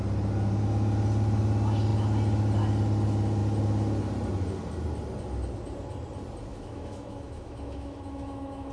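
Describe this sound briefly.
Interior of an Iveco Urbanway 12 Hybrid city bus on the move.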